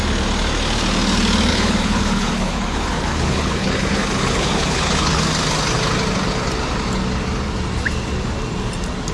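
Busy street traffic, with a motor vehicle's engine running close by over steady road noise.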